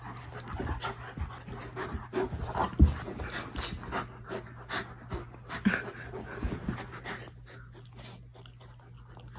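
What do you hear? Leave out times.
Alaskan Malamute and Newfoundland puppy panting while they wrestle, with irregular soft knocks and scuffles from their play.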